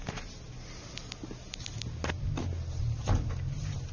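Mercedes-Benz L1620 truck's turbodiesel engine idling as a low, steady hum that grows a little stronger partway through, with scattered light clicks.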